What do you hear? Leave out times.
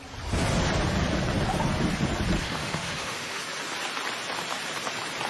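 Steady rain falling.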